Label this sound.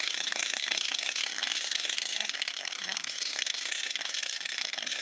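ratchet rattle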